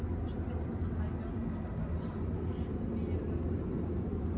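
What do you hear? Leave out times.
Airliner cabin noise in flight.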